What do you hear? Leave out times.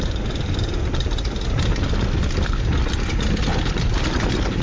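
A mountain bike running down a dirt singletrack: wind buffeting the camera microphone, tyres on dirt and the bike rattling over bumps.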